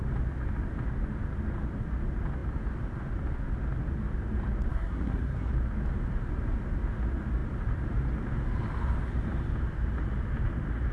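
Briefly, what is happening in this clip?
Steady low rumble of a Quest velomobile rolling along a wet road in the rain, heard from inside its shell under the closed hood.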